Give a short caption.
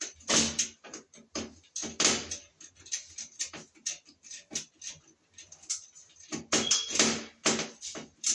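Screwdriver working at a stubborn screw in a metal fluorescent light fixture: irregular scraping and clicking of metal on metal.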